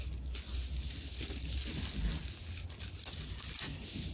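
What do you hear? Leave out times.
Thin tissue paper tearing and crinkling as gloved fingers work it onto a glue-coated board.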